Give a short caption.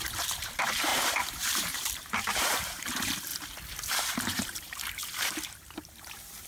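Muddy water being bailed with a plastic bucket and thrown out onto the grass and mud, splashing and sloshing in several bursts.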